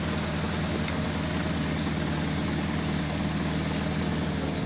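Boat motor idling: a steady low hum under a light even hiss.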